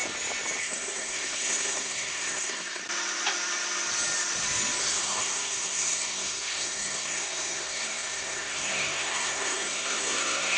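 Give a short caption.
Table saw ripping blocks of wood along the fence: a steady, high-pitched cutting noise from the blade. It shifts abruptly several times as one cut gives way to the next.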